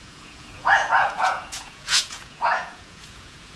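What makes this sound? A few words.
dog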